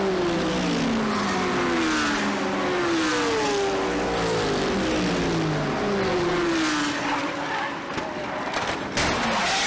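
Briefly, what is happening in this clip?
GT race cars' engines at full speed, several engine notes falling in pitch one after another as the cars pass.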